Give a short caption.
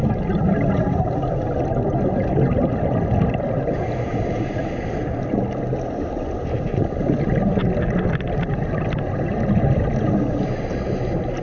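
Scuba regulator breathing and bubbles heard underwater through a camera housing. A constant muffled rumble and gurgle.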